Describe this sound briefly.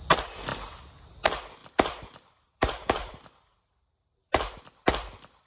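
Semi-automatic pistol fired in quick pairs of shots.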